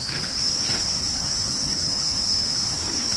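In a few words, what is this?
insect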